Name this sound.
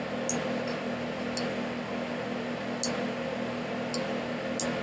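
hum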